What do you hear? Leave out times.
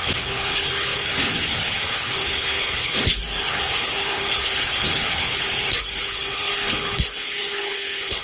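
Hand-held power tool running steadily on steel, a constant motor whine over a grinding hiss.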